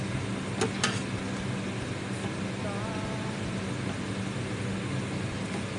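Two sharp clinks of a metal ladle against a ceramic pot about half a second in, over a steady low hum.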